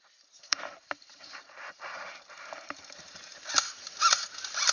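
Rustling with scattered sharp clicks, and a few louder sharp cracks near the end, from an airsoft player moving in dry brush while carrying a replica rifle and gear.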